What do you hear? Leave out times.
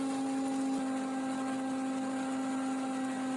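New Holland FR500 forage harvester with a Kemper 460 plus maize header chopping corn, engine and chopping drum held at a steady working speed: a loud, steady drone.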